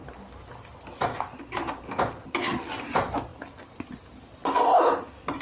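Metal ladle stirring and scraping through thick chicken masala in a metal pot, in several uneven strokes with the loudest about four and a half seconds in, as the cooked chicken is fried down (bhuna) in its gravy.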